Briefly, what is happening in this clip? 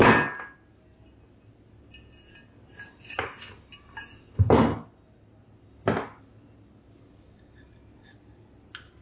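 Small metal parts and hand tools being handled and set down on a workbench: irregular clinks, clicks and knocks.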